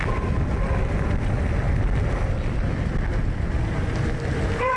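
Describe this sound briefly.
Wind buffeting the microphone of a handlebar-mounted camera on a moving bike, a dense low rumble mixed with tyre noise on the road.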